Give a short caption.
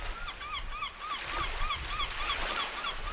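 Gull calling: one long call.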